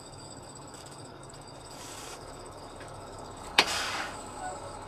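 A single loud metal clank about four seconds in, with a short rattle after it, as the tractor's fifth wheel slides out from under the trailer. Insects chirp steadily underneath.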